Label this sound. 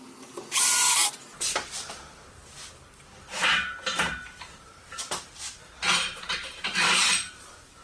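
drill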